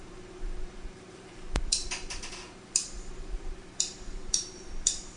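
Plugged-in Fender electric guitar rig humming steadily, with a sharp click about one and a half seconds in and a few short scratchy clicks of hands and pick on the strings, until the guitar starts playing at the very end.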